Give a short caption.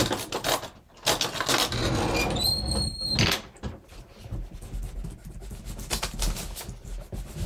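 Rustling, shuffling and knocking of movement at a desk.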